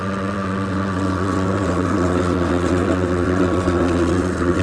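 Atlas 80V cordless brushless self-propelled lawn mower running as it is pushed across grass. The electric motor and blade give a steady low hum with a thin high whine.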